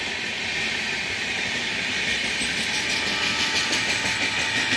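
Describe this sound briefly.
Passenger express hauled by a WAP-7 electric locomotive running past.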